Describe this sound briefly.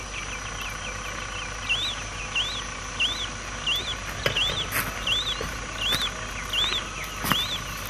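Birds calling in the bush.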